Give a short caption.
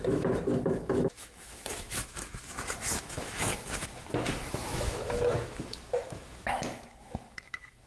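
Hand tools working the 10 mm bolts of a truck door's window track into place.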